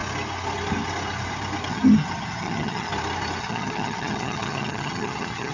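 Kubota tractor's diesel engine idling steadily while the tractor sits stuck in mud. About two seconds in, a short, louder sound falls in pitch over it.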